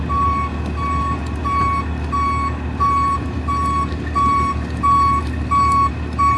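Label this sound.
backup alarm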